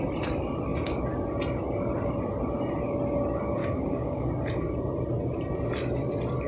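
Footsteps on a dirt path through tea bushes, heard as faint irregular ticks over a steady rushing background noise.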